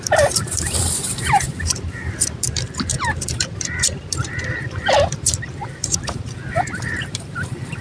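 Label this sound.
francolin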